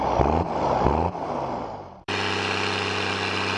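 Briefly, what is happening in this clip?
New Holland G210 tractor's engine running steadily under load while pulling a 6 m Maschio Gaspardo rotary harrow, an even drone.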